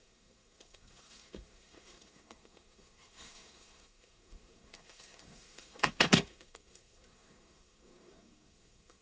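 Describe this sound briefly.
Handling noise from a plastic stamp positioning tool.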